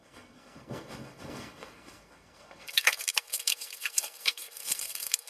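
Packing material being handled and pulled out of a 3D printer: faint rustling at first, then from about halfway a quick irregular run of sharp crinkling clicks and crackles.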